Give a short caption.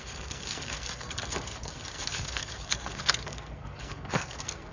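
Aluminium foil crinkling and rustling as a foil food packet is folded over and crimped shut by hand, with louder rustles now and then.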